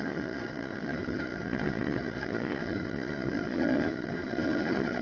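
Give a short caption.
Wildcat PK80 80cc two-stroke bicycle engine running under way.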